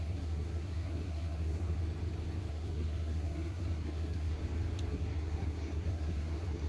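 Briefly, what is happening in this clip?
Fast passenger ferry's engines running with a steady low rumble as the boat moves off under way.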